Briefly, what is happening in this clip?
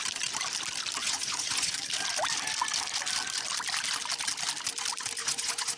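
A wire whisk beating a thin liquid sauce in a glass bowl: rapid, steady clicking of the whisk against the glass with the liquid sloshing.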